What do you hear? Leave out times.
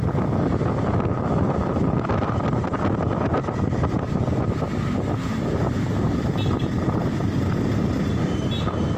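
Steady loud rush of wind and road noise picked up on a moving motorcycle riding through traffic.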